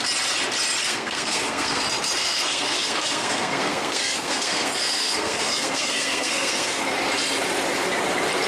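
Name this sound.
freight train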